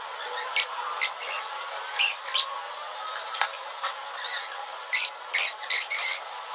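A fish being scaled by hand: short scraping rasps against the scales, a few scattered strokes at first, then a quick run of strokes near the end.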